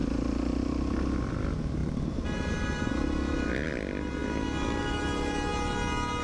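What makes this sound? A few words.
vehicle horn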